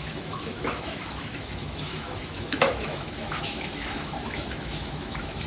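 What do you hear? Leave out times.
Rainwater dripping and trickling over a steady hiss.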